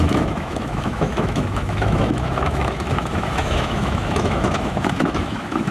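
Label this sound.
rocks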